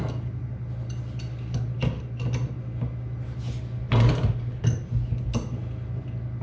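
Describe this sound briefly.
Metal parts and hand tools clinking and knocking on a workbench as a hydraulic cylinder and its fitting are reassembled. The knocks are scattered and irregular.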